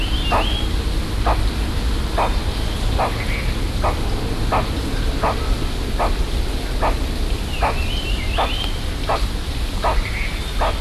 Bird sounds, Morning road in the mountains
Nantou County, Puli Township, 水上巷, 26 March 2016, 06:15